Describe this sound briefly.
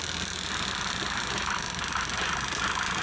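Die-cast Chevrolet Camaro SS model car pushed by hand across a wooden floor: its small wheels roll with a steady hiss and scattered light ticks.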